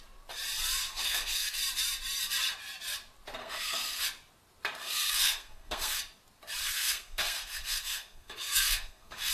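Hand scraper dragged across the steel cooktop of a Blackstone griddle in a series of repeated rasping strokes, scraping cooked food bits off the surface.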